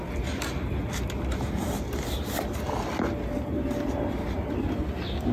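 Black ankle boots being handled and pulled on, with soft rustling and two short knocks about two and a half seconds in, the second one sharper.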